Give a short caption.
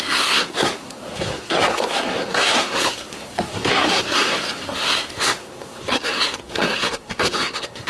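Snow shovel scraping and scooping snow and ice off a concrete floor in repeated strokes.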